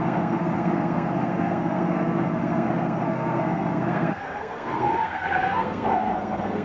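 Car engine running hard at speed in a chase, a steady pulsing drone that drops away abruptly about four seconds in. Tires squeal in a wavering whine for a second or two after the drop.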